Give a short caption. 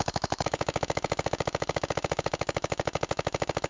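Tippmann 98 paintball marker fitted with a Response Trigger kit firing long strings of rapid shots, a near-automatic rate that the gas-returned trigger allows. There are two strings.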